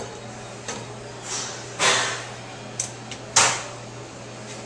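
Hands fitting a PVC drain pipe into a rubber coupling boot under a stainless steel strainer box: two light clicks and three scraping, sliding rubs, the loudest about two seconds in, over a steady low hum.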